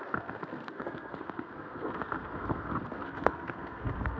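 River water heard through a submerged camera: a muffled, steady rushing with many small clicks and ticks scattered through it.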